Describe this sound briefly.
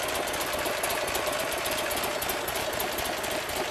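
Buell Firebolt XB12R's air-cooled V-twin engine idling steadily, with a fast, even pulse.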